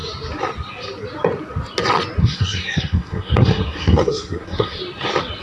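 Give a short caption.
A spoon stirring a thick mixture in a metal pan, with irregular knocks and scrapes against the pan.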